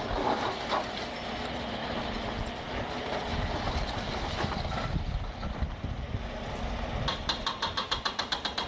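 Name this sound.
hydraulic breaker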